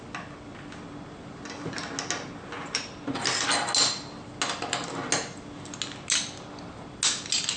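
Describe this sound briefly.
Plastic Lego bricks clicking and snapping as they are handled and pressed together, in scattered sharp clicks.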